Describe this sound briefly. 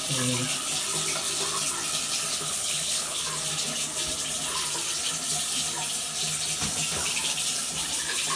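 Water running steadily from the basin tap into the sink and down the drain.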